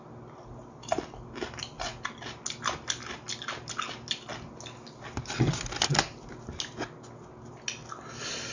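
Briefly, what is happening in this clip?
Close-miked eating sounds: chewing, with a run of crackles and taps as hands pull a slice of pizza from its cardboard box.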